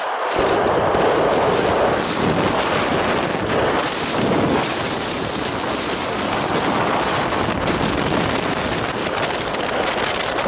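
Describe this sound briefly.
Airflow buffeting the camera's microphone during a parachute flight.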